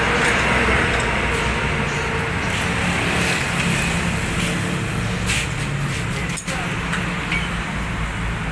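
Steady background traffic noise, with a few light metallic clicks as the welding gas cylinder's valve and regulator are handled.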